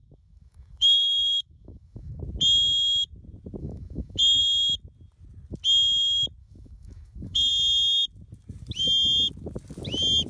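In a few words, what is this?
dog whistle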